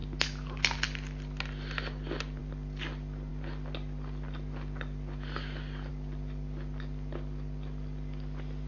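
Close-miked biting and chewing of a crisp fried vegetable samosa: a run of sharp crunchy crackles in the first couple of seconds, then softer, sparser chewing clicks that die away about three quarters of the way through.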